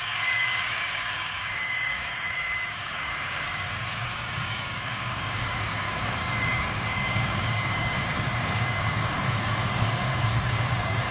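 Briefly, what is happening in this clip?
Gulfstream G450 business jet's twin Rolls-Royce Tay turbofans.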